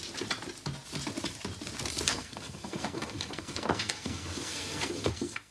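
Hands emptying a wooden drawer: cloth and papers rustling as they are lifted out, with small knocks and scrapes against the wood. The handling dies down just before the end.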